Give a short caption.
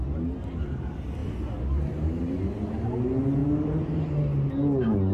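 A car engine on the boulevard revving, its pitch rising slowly and growing louder.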